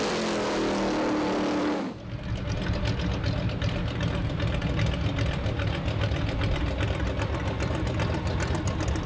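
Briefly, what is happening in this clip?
An engine revving up.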